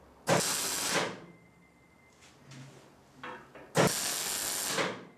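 Electric arc welding on steel gas cylinders: two short bursts of welding crackle, each about a second long, roughly three and a half seconds apart, as the seam is tack-welded.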